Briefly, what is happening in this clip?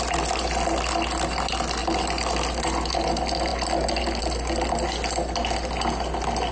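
Water pouring steadily into a paper coffee filter.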